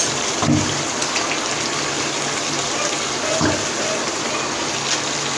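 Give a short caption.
A pot of spice masala simmering and bubbling with a steady hiss.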